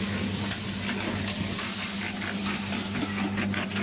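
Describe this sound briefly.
Concrete mixer running with a steady low hum, its drum tumbling a gritty slag-and-ash cinder-block mix with a constant patter of small clicks and rattles.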